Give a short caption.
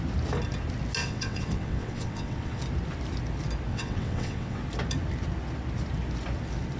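Hands shaping raw sausage meatloaf mixture in a glass baking dish: faint handling of the meat with a few sharp knocks and clicks against the glass.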